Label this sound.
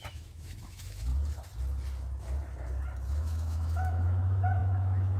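beagle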